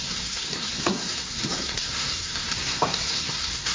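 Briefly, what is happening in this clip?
Crumbled mull dough frying in a black iron pan with a steady hiss, stirred and scraped by a wooden spatula that clicks and taps against the pan many times.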